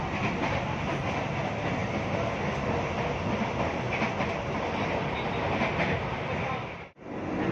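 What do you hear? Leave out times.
Interior running noise of a KRL electric commuter train at speed: a steady rumble of wheels on rail and the moving car.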